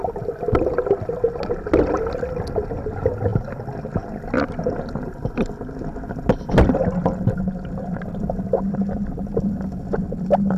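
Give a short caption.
A boat's outboard motor heard underwater as a steady drone.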